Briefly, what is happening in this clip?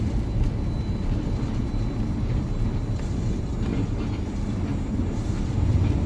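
Steady low rumble of a car driving on a snow-covered road, heard from inside the cabin.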